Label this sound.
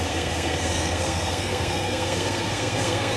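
gas burner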